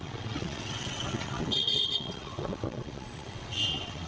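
Road traffic running steadily, with car horns honking: a short honk about one and a half seconds in and a briefer one near the end.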